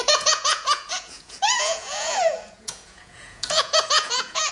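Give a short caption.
Baby laughing in about four high-pitched fits, each a quick run of staccato chuckles and squeals, with short pauses between them.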